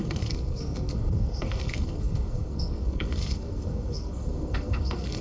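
An American robin bathing in a bird bath: sharp clicks and small splashes come several times. Short, high bird chirps repeat about once a second over a low, steady rumble.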